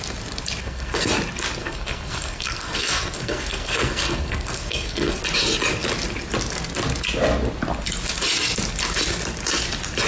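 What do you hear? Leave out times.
Close-miked eating of sauce-glazed pig's trotters: chewing, sucking and tearing at the skin and meat with plastic-gloved hands, making a steady run of short smacking clicks.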